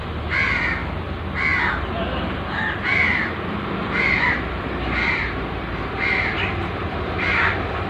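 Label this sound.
bird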